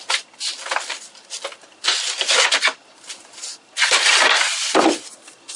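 Book-page paper rustling and crinkling in short irregular bursts as paper petals are handled and pressed into place, loudest and longest about four and a half seconds in, with a couple of soft knocks there.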